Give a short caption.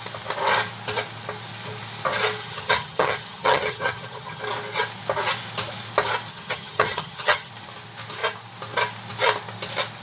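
Food frying in a stainless steel pan with a steady sizzle, while a utensil stirs it, scraping and knocking against the pan in many quick, irregular strokes.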